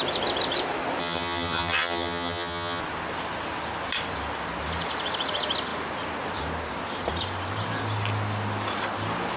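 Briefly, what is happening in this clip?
Outdoor meal sounds: a few sharp clinks of cutlery and metal dishes.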